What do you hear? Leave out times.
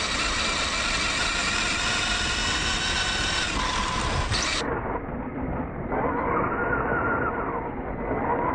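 RC car's electric motor whining as the car drives, its pitch rising and falling with the throttle over a rough rumble.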